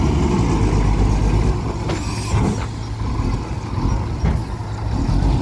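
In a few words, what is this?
dump truck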